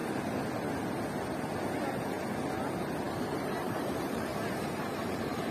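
River water rushing and churning over a low stone ledge, a steady, unbroken wash of white water.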